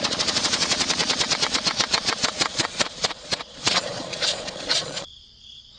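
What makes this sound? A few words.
model engine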